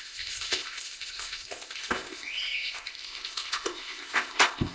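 Cumin seeds sizzling in hot oil in a metal karahi, a steady hiss with many scattered small clicks, stirred with a wooden spoon; one sharper knock about four and a half seconds in.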